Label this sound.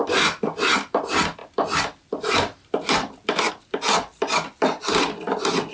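wood shave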